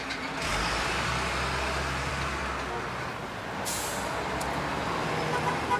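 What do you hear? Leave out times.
Road traffic: engines running.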